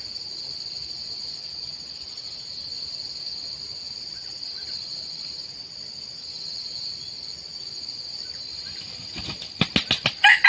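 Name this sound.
junglefowl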